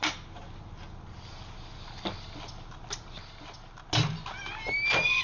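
Latch and door of a metal bird transport box being fastened: a sharp metallic click just after the start, a lighter tick, then a heavier thud about four seconds in, followed by a short rising squeak and another click.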